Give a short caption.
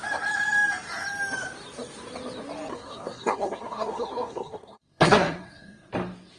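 Domestic chickens clucking, with a rooster crowing.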